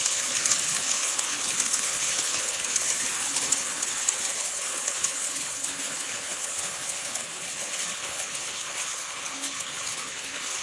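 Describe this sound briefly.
Model freight train of Taki 1000 tank wagons running on the track: a dense, fine clicking rattle of small metal wheels over the rails with a faint motor hum.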